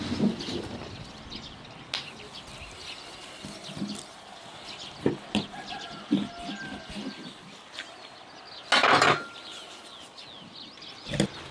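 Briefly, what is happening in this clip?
A large kitchen knife chopping through raw meat onto a wooden cutting board: a handful of sharp chops with long pauses between them. Faint birdsong runs underneath.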